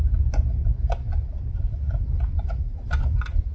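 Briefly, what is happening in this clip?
Long Phillips screwdriver backing machine screws out of the deep wells of a Minn Kota Terrova trolling motor head.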